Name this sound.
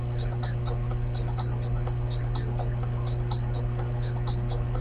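room tone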